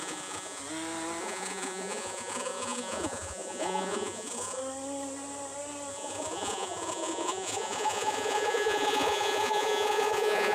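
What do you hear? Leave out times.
Radio-controlled speed boat's motor running at speed, a steady high whine.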